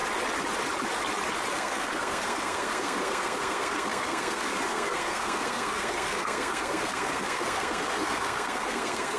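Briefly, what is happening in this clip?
Running water rushing steadily, as from a waterfall: an even, unbroken hiss with little deep rumble.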